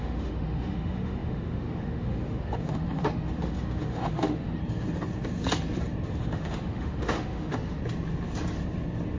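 Cardboard boxes and packaged products knocking and thudding as they are handled and stocked on store shelves, several sharp knocks a second or two apart over a steady low background hum; the last, about nine seconds in, as a cardboard box is tossed onto a pallet.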